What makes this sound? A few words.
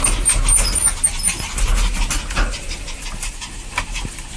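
puppy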